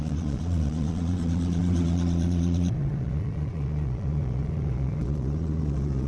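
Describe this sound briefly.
A light helicopter's engine and rotor running, heard from inside the cabin: a loud, steady drone with a fast, even pulsing.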